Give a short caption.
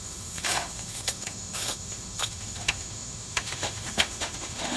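Insects chirring steadily in a high, even buzz.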